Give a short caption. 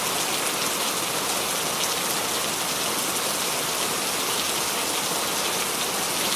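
Heavy rain falling steadily: a dense, even hiss of drops with no let-up.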